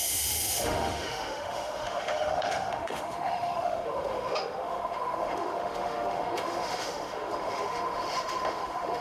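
Loud hiss of compressed air from a JR 211-series electric train's pneumatic system, cutting off abruptly about half a second in. After it the standing train gives a steady low hum with a faint held tone and a single sharp click.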